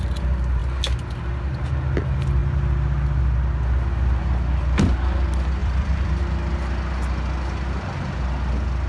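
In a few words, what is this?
car horn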